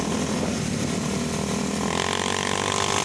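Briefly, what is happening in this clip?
Small motorcycle engines running at road speed during a group ride, heard from a moving bike with rushing air noise.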